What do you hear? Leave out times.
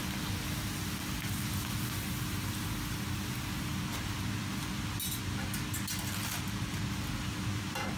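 Hot oil sizzling and bubbling as pappadoms deep-fry in a pan, over the steady hiss and hum of a kitchen range and ventilation.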